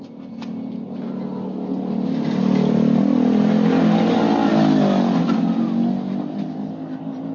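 A motor vehicle driving past, its engine growing louder to a peak about three seconds in and then fading away.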